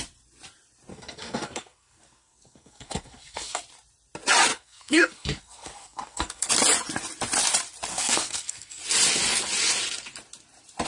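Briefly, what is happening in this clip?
Plastic shrink-wrap and the cardboard of a Panini Prizm football blaster box being torn open by hand, in irregular bursts of tearing and crinkling with short pauses.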